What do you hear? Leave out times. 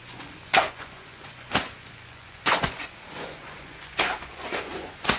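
A steel shovel scooping and tipping wet cement mix into a tarp-lined wooden form.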